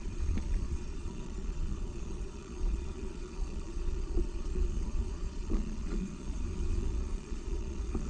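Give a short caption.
Motorcycle running at low riding speed, its engine sound half buried under heavy wind rumble on the camera's microphone.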